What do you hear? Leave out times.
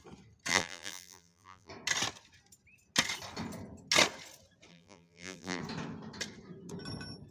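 Long-handled digging tool striking stony, gravelly ground.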